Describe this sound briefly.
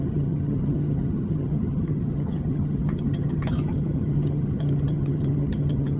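Steady cabin drone of a Boeing 737-700's CFM56-7B engines at low power, heard from inside the cabin, with a constant low hum and scattered light clicks and rattles.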